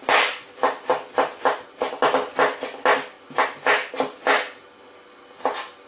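Chinese cleaver chopping ginger slices into thin strips on a wooden cutting board: a quick run of sharp knocks, about four a second, for about four seconds, then one more chop near the end.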